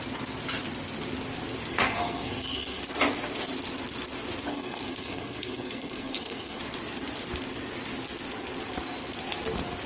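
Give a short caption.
Dosa batter and freshly drizzled oil sizzling on a hot nonstick tawa (flat griddle pan).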